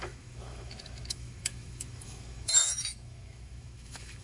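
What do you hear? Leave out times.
A cutting tool turning in a valve guide bore of a cast-iron Mopar 360 cylinder head on a machine spindle.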